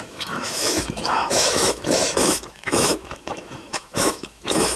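Close-miked noodle slurping: a run of short, hissing sucks, about two a second, as strands of spicy instant noodles are drawn into the mouth, with chewing between.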